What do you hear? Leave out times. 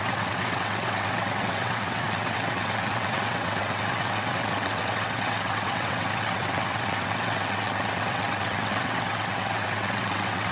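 Rolls-Royce Merlin V12 engine of a de Havilland Mosquito running steadily on a ground run, a deep even drone that holds the same speed throughout.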